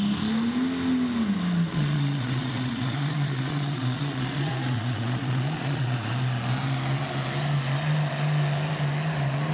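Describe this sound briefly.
Diesel pulling tractor's engine running flat out under load as it pulls the sled, pouring black smoke.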